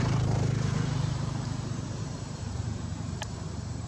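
A motor vehicle's engine passing by: a low hum, loudest about half a second in, then fading away. A single sharp click comes near the end.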